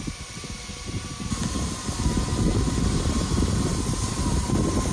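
Several battery-powered Eachine E250 RC helicopters flying, their electric motors giving a steady, slightly wavering whine over an uneven low rotor rumble. The sound grows louder about one and a half seconds in.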